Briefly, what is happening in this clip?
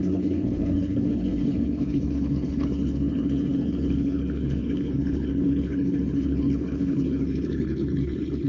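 Simulated truck engine sound from an ESS-DUAL+ sound module in a RedCat Gen8 RC crawler: a steady low engine note whose pitch dips and rises a little several times as the throttle changes while it crawls over rock.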